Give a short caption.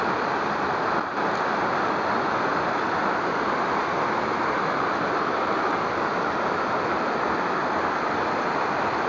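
Steady rushing of running water, with brief dips in level now and then.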